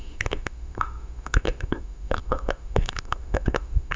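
Close-miked ASMR mouth sounds: a rapid, irregular series of wet mouth clicks and pops made with hands cupped around the mouth against a handheld recorder's microphones.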